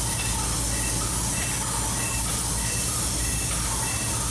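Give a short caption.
Paint spray gun hissing steadily as it coats a wooden wall, with a low hum underneath.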